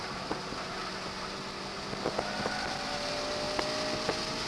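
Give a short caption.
Honda Civic Si engine heard from inside the cabin at high revs on a track lap, its pitch climbing again and again as it pulls through the gears.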